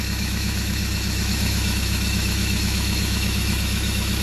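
Rebuilt Mercruiser 170 3.7 L inline four-cylinder marine engine idling steadily on a run stand, exhausting through a makeshift wooden muffler; a freshly rebuilt engine just past its break-in, running smoothly.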